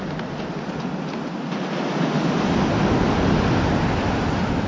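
Shore-break surf washing up the beach, growing louder a couple of seconds in as a wave's foam runs up over the sand.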